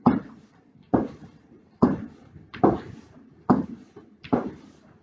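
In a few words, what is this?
footsteps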